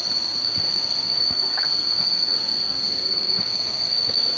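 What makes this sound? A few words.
rooster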